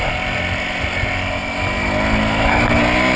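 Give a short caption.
Motorcycle engine running under way on a rough gravel track.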